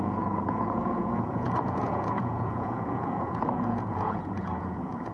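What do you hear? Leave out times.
ATV engine running under way, its pitch rising and falling with the throttle, with scattered knocks and rattles from the bumpy trail.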